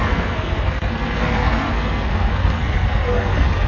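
Wheel loader's diesel engine running steadily.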